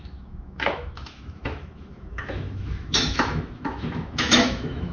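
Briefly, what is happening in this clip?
Metal clanks and rattles of garage door track hardware being worked loose from a perforated ceiling hanger bracket.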